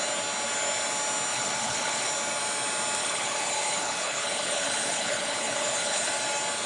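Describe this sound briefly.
Handheld hot-air dryer blowing steadily with a constant motor whine, drying freshly applied ink on a canvas tote bag.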